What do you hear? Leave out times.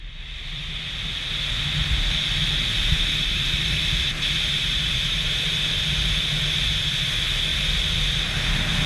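Wind rushing hard over a helmet-mounted camera's microphone during a BASE jump's freefall flight.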